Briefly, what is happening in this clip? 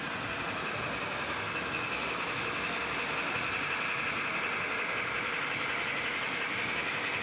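O-gauge model freight cars rolling past on three-rail track: a steady rolling noise of wheels on the rails.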